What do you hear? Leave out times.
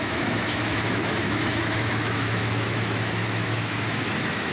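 Commercial stainless-steel dishwasher running a descaling cycle.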